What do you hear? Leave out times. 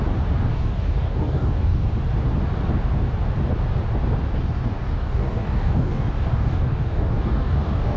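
Strong storm wind buffeting the microphone in a steady, heavy low rumble, over the wash of large waves breaking on a sandy beach.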